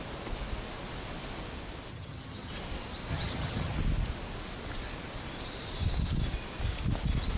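Woodland songbirds singing high, short chirps and trills. Low irregular thuds come in about three and a half seconds in and again, louder, near the end.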